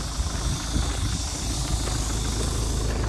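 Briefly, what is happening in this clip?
Hyundai Terracan SUV's engine idling steadily.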